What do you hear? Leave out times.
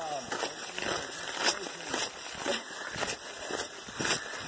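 Footsteps crunching irregularly on a dirt and gravel hiking trail as the person holding the camera walks, with faint voices early on.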